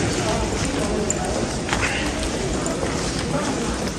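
Footsteps of people walking on a polished stone floor in a long hard-walled passageway, with a faint murmur of voices.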